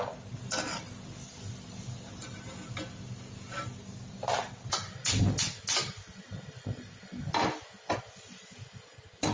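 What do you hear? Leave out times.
Metal utensils clinking and knocking against an aluminium kadai, about a dozen sharp knocks spread irregularly.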